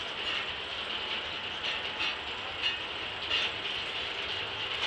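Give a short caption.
Gaar Scott circular sawmill.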